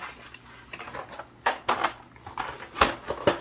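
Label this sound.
plastic bag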